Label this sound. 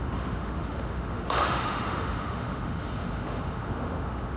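badminton racket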